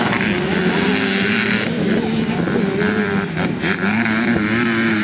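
Several Super Mini motocross dirt bikes racing, their engines revving, with the pitch rising and falling as the riders work the throttle.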